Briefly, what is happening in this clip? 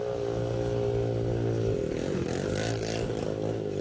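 Small motorcycle engine revving up and down again and again, its pitch rising and falling, with a few short drops in level.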